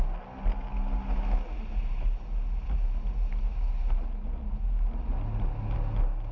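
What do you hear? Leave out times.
Jet ski engine running at speed across choppy water, its note shifting as the throttle changes, under a heavy wind rumble on the microphone.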